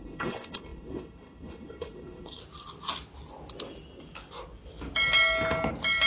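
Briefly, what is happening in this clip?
Crisp papad being snapped and crunched between the teeth.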